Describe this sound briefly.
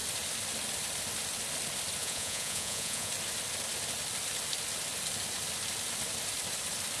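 A small waterfall splashing steadily down over rock, a constant even rush of falling water.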